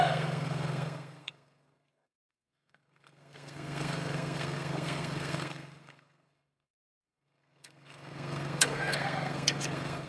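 A few sharp metal clicks and taps from hand tools on the truck's front suspension, over a steady low mechanical hum with hiss. The sound comes as three short bursts cut apart by silence, and the clicks fall in the last one.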